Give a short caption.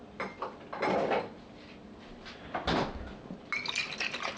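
Kitchen handling noises: scattered knocks and clicks as a cabinet door is opened and shut and items are fetched.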